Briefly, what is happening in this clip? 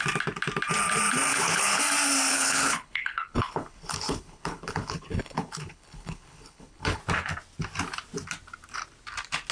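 LEGO Technic pieces clicking, snapping and rattling as they are fitted together by hand, in many short separate clicks.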